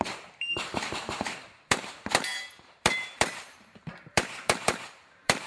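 Semi-automatic pistol firing in quick strings of two to four shots during a practical shooting course of fire. A brief metallic ring follows a couple of the shots.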